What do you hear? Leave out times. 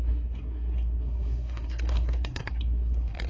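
Close-up chewing of a bitten chocolate sandwich cookie (a Lenny & Larry's plant-based protein creme cookie), with small crunchy clicks, over a steady low hum.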